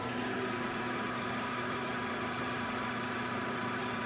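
Metal lathe taking a dry heavy-feed turning cut on a 1144 Stressproof steel bar with a carbide insert, at 0.025 in depth of cut and 0.022 in per revolution, hot enough to throw blue chips. The machine runs with a steady hum and whine, and the hiss of the cut sets in just after the start and holds even.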